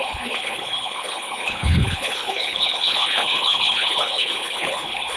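Steady rushing and splashing of water, with one low thump a little under two seconds in.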